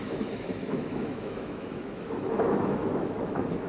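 Fireworks salute fired from launcher vehicles: a continuous low rumble of many overlapping shell bursts with scattered sharp cracks, swelling louder a little after two seconds in.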